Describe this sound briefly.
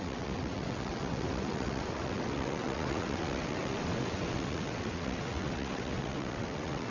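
Ocean surf washing in over a sandy beach and breaking around rocks.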